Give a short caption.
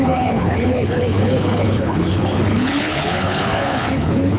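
Engines of several unmodified stock cars of over 1800 cc racing on a dirt track, their pitch rising and falling as they accelerate and lift through the bends.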